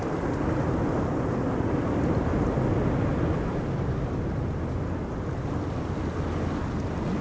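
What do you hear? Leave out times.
Wind gusting on the microphone over the wash of choppy sea, with a small fishing boat's engine and bow wash as a low hum underneath.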